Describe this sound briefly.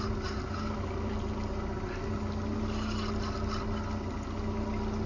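A boat's engine running steadily, a low even hum.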